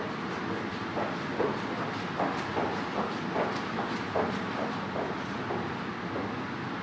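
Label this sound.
footsteps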